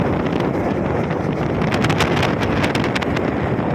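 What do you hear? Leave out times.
Wind rushing hard over the microphone of a motorcycle moving at speed, a loud steady roar with repeated sharp gust buffets.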